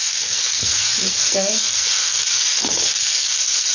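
Chopped onion sizzling in hot oil in a steel pan, a steady hiss, while a metal spatula stirs it and knocks against the pan twice.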